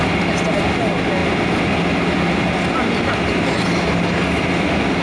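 Steady cabin noise of a Boeing 737-800 taxiing on its CFM56 engines at low thrust: an even rushing hum with a low drone that fades out about four and a half seconds in.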